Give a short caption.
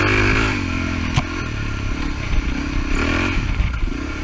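Suzuki DR-Z400E's single-cylinder four-stroke engine revving up and down over and over as the dirt bike is ridden along a rough trail.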